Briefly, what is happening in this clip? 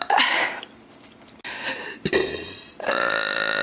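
A woman burping over and over, one burp after another.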